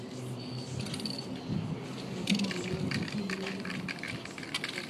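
Aerosol spray-paint can being shaken, its mixing ball rattling in quick metallic clicks, starting about two and a half seconds in.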